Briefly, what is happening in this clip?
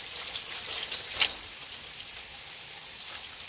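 French toast (egg-dipped bread slices) frying in margarine in a wok, with a steady sizzle. A metal spatula knocks and scrapes on the wok now and then as the slices are turned.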